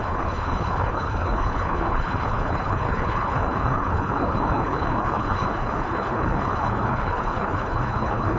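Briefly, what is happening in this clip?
Steady jet roar of a British Airways Airbus A350-1000's Rolls-Royce Trent XWB turbofans at climb power as the airliner climbs out after take-off, with a faint thin high whine over the roar.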